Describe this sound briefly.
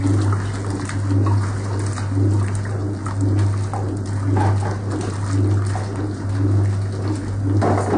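Servis Superheat wringer washer agitating a hot wash: a steady motor hum under the agitator swishing soapy water back and forth in an even, repeating rhythm.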